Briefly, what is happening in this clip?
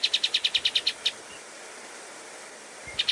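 Kapas tembak bulbul singing its rapid rattling trills.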